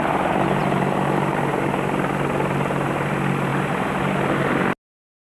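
AH-64 Apache attack helicopter in flight, a steady rotor and turbine noise with an even low hum under it. The sound cuts off abruptly about four and a half seconds in.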